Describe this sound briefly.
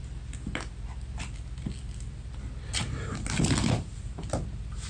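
Plastic binder pocket sleeves rustling and crinkling under a hand, a few faint scattered crinkles.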